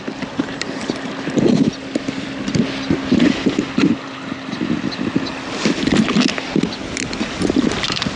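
Handling noise from unhooking a trout in a landing net with forceps: scattered small clicks, knocks and rustles close to the microphone, with a faint steady hum through the middle.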